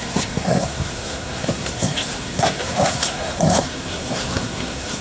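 Small dog making several short, soft vocal sounds close to the microphone, mixed with faint rustling.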